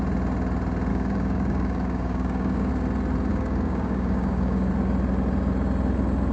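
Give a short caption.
Gorenje UseLogic front-loading washing machine on its spin-only programme: drum and motor running with a steady mechanical hum.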